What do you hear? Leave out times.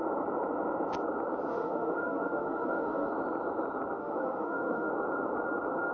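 Icom IC-7600 transceiver's receiver audio on the 40 m CW band: steady band-noise hiss through a narrow filter.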